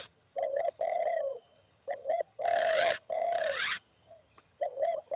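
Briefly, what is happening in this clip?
Spotted dove (tekukur) coos and green pigeon (punai) whistles calling back and forth, a recorded bird-lure track. The calls come as loud, repeated phrases with short gaps between them.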